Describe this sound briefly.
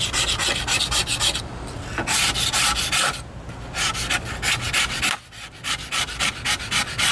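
Coarse 60-grit sandpaper scrubbing rust off the steel plate of an EC Atkins handsaw in rapid back-and-forth strokes. It comes in several bouts with short pauses between them.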